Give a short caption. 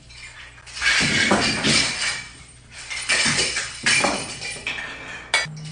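Small toys clattering and clinking in irregular bursts as a toddler handles and knocks them about.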